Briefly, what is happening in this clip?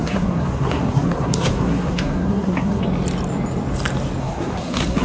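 Eating sounds: chewing, with soft wet squishes and scattered small clicks of fingers mixing rice and curry on plates. A low steady hum runs underneath.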